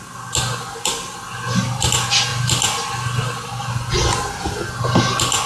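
Computer mouse clicking: about eight short sharp clicks, several in quick pairs, over a low steady hum.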